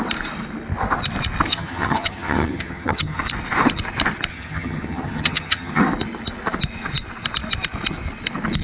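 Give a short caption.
Bike jolting over rough ground: a continuous run of irregular sharp clicks and rattles over a low rumble of tyres and wind.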